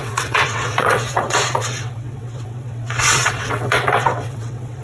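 Paper pages of a picture book being handled and turned: a run of short rustles and flicks in the first two seconds, then a longer swish of a page turning over a bit past three seconds.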